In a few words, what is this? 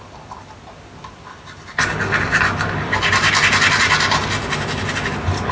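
toothbrush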